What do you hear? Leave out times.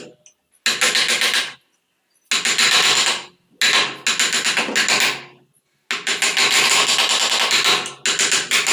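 Wooden mallet tapping a carving chisel into the wood of a door frame.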